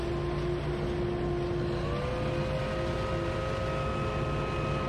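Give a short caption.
Truck-mounted Billy Goat debris loader running steadily as leaves are fed into its intake hose.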